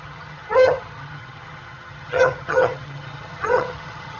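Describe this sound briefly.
Dog barking in single, sharp barks at irregular intervals.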